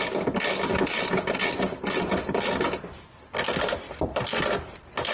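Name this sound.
ratchet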